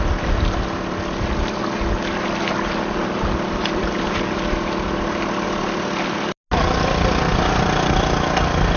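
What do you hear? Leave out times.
Small outboard motor running steadily at low speed as the boat motors in, with wind buffeting the microphone.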